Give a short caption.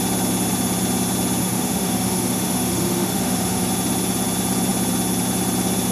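Samsung Eco Bubble WF70F5E2W2X front-loading washing machine on its final spin, drum held at a steady 1200 rpm. It makes an even hum with a low whine that does not change in pitch.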